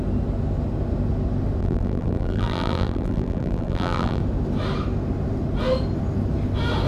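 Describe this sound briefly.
Steady low rumble of an electric suburban train running along the line, heard inside the carriage.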